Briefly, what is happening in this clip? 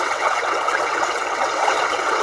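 Shallow river running over a rocky riffle: a steady babble of flowing water.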